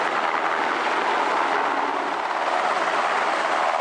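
A steady rushing noise of wind and moving water at sea, with no rhythm and no change in pitch.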